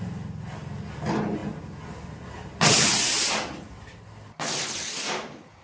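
Flower pot (anar) firework erupting in a loud rushing hiss of sparks, twice, each burst under a second long and cutting off sharply.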